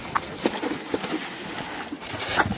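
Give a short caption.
Handling noise: irregular knocks and clicks of hands on the rotor sail's white plastic cylinder.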